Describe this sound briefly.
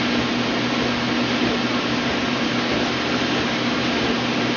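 Steady ventilation hum, like an air conditioner or fan, with a low drone in a small room.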